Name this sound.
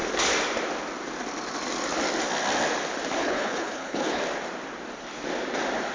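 motorcycle engine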